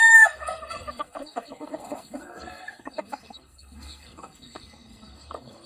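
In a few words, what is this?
chicken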